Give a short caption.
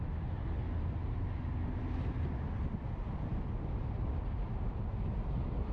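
Wind rush buffeting the camera microphone and tyre noise from an electric motorbike ridden along a road while gathering speed; there is no engine note, since the hub motor is electric.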